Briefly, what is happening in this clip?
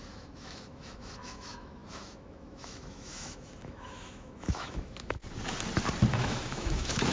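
Rubbing and rustling right against a phone's microphone as a cat pushes its face and chin into it, with a few light knocks.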